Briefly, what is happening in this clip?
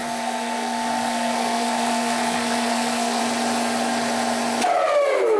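Spindle moulder (wood shaper) switched on: its motor and spindle come up to speed almost at once and run steadily without cutting, a steady hum and whine over a broad whoosh.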